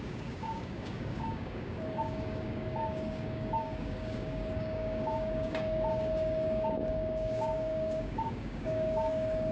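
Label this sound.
patient monitor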